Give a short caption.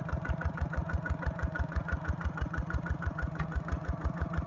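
Kubota RT120 Di walking tractor's single-cylinder diesel engine chugging steadily under load as it drives the tractor out of deep mud.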